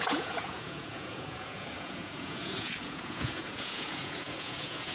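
Handling noises: a sharp knock at the start and another about three seconds in, then rustling and crackling of clothing and grass as someone moves about in the undergrowth.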